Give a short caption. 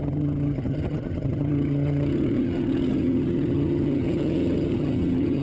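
Suzuki LT-Z250 quad's single-cylinder four-stroke engine under way on a dirt trail, its pitch climbing and dropping back several times as the rider works the throttle.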